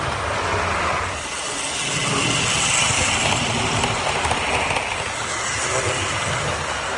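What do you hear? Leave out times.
Hornby model locomotive, an LNER B12 steam engine hauling Gresley coaches, running on model railway track: a steady whirr and rumble of its electric motor and wheels on the rails.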